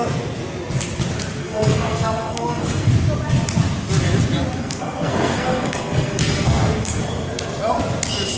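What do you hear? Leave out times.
Indistinct voices talking, echoing in a large gymnasium, with scattered thuds and knocks.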